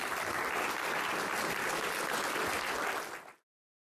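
Audience applauding, a dense patter of many hands clapping that cuts off suddenly about three and a half seconds in.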